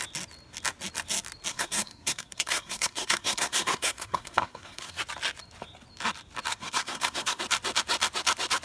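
A hand-held hacksaw blade sawing back and forth through dry, fibrous coconut husk, in rapid rasping strokes about five or six a second. The strokes ease off briefly about halfway through.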